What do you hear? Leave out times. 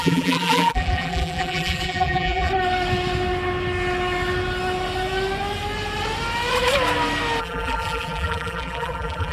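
Feilun FT011 4S electric RC speedboat running at speed, a steady high whine from its motor and propeller.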